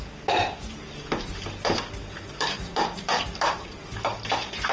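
Metal spoon clinking and scraping against a stainless steel mixing bowl while stirring sour cream and mayonnaise, in irregular strokes about two a second.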